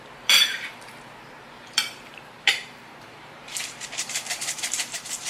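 A sharp knock and two short clicks from utensils and containers, then a fast, even run of rattling ticks for about two seconds near the end as grated cheese is shaken from a shaker over a plate of pasta.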